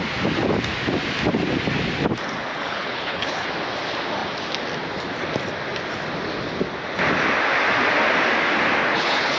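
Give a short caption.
Wind buffeting the microphone over the sound of ocean surf breaking on rocks below.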